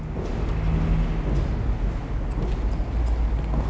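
A steady low rumble, with a few short, sharp snips of barber's scissors cutting wet hair held against a comb.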